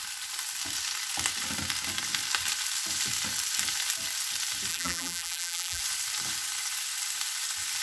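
Cabbage sizzling as it fries in a pan, stirred with a wooden spatula that scrapes through it in irregular strokes over a steady hiss.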